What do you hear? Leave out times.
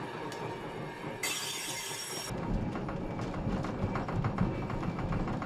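Vintage electric streetcar on the move.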